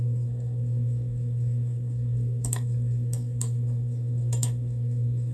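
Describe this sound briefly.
Steady low electrical hum, with scattered light clicks of a computer keyboard and mouse.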